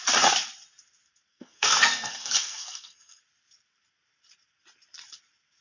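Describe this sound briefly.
Long-handled harvesting blade chopping into oil palm fronds and bunch stalks.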